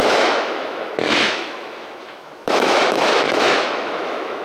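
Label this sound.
firework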